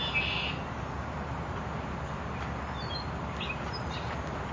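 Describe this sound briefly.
Wild birds calling.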